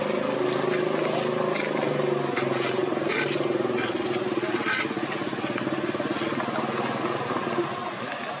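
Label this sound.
engine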